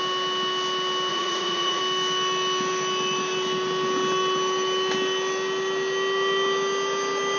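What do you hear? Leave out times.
DeWalt 20V Max inflator running steadily on its high-volume setting, blowing air into an inflatable kayak chamber.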